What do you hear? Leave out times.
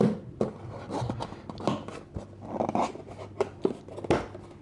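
Plastic packaging and paper crinkling and rustling as accessories are lifted out of a cardboard box, with several sharp clicks and knocks of items being handled.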